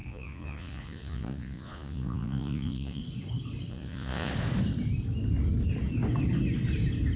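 Birds calling outdoors: a quick series of repeated falling chirps near the start and again in the second half, with a few short high whistles. A low rumble of wind on the microphone runs underneath, and there is a brief swish about halfway through.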